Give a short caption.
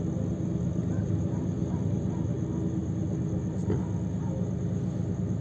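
Diesel locomotives of an approaching freight train, a KCSM GE Evolution-series and EMD pair, heard as a low steady rumbling drone from far off.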